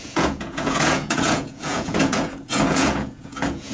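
Metal gas-hob burner cap and ring being turned and pushed onto the burner base, scraping and clunking in a series of irregular knocks and rubs as the unseated parts are worked back into place.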